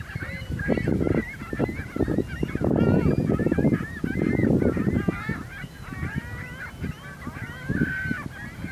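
A flock of gulls calling: many short arching calls overlapping one another throughout, over a low rushing noise that is strongest in the middle.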